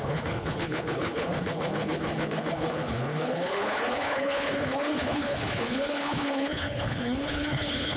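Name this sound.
car engine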